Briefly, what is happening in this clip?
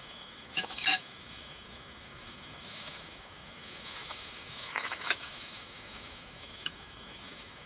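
A metal spoon clinks against a glass serving bowl and china plates as salad is dished out: a few sharp, scattered clinks.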